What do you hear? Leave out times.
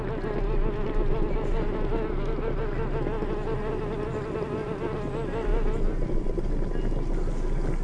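A fly buzzing continuously.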